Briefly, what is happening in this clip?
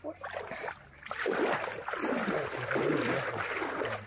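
Water splashing and sloshing in a shallow river as people wade and work a net, in two long, uneven stretches of splashing, with faint voices now and then.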